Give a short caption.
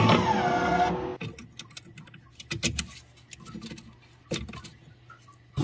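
Optical lens edging machine running with a steady hum.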